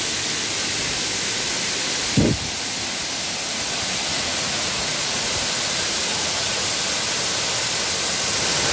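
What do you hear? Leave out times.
Waterfall pouring over a rock ledge into a pool: a steady rushing hiss of falling water.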